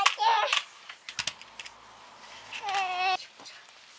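A high-pitched voice making two short wordless sounds, the first quick and broken, the second a longer held tone, with a few light clicks in between.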